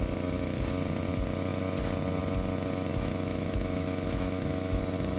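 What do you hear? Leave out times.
Small two-stroke petrol engine running steadily at high speed, driving an air-conditioner fan motor used as a generator under the load of an electric water pump; its pitch sags and recovers slightly a few times.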